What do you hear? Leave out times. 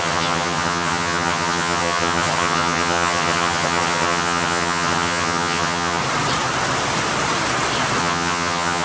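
Steady rain shower falling on a barn's tin roof: a dense, even hiss with a few single drops ticking out now and then.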